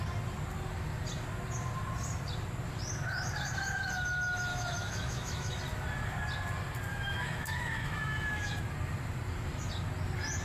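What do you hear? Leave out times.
Small birds chirping and trilling on and off.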